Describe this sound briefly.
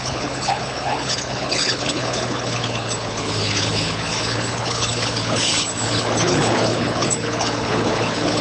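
Komatsu crawler bulldozer working: a steady diesel engine note under squealing, scraping and clattering from the tracks and the stone being pushed.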